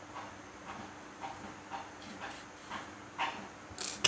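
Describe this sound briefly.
Hand handling of a crocheted toy, yarn and a sewing needle on a wooden table.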